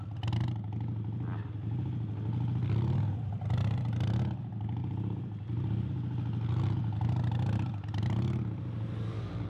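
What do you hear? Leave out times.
Modified Harley-Davidson Sportster's air-cooled V-twin engine running loud and revving up and down over and over as the bike is ridden through wheelie stunts.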